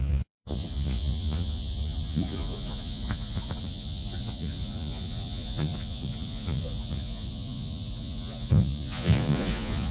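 Steady high-pitched drone of insects in lakeside vegetation. A few knocks, likely footsteps on the wooden boardwalk, come about eight and a half and nine and a half seconds in and again near the end.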